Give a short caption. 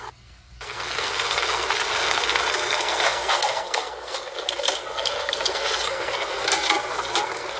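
Food sizzling in a hot pan on a stovetop.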